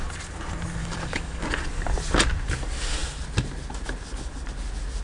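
Soft handling sounds of a Logitech G240 cloth mouse pad and a cutting mat being moved about on a wooden desk: a few light taps and rustles over a low steady hum.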